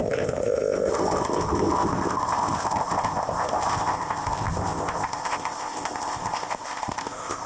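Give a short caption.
Water rushing and bubbling as picked up by a camera underwater: a muffled, churning noise with scattered small clicks.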